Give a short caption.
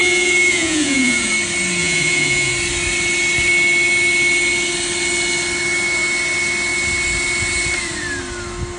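Several Numatic Henry and Hetty vacuum cleaners running together with a loud, steady whine.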